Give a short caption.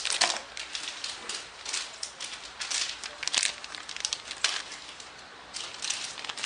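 Irregular crackling and clicking: a dense run of small clicks and crackles with no steady tone.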